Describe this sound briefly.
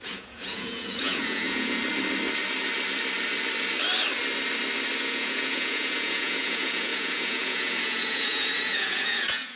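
Cordless drill boring 11/64-inch holes through the steel center flange of a rally-style wheel.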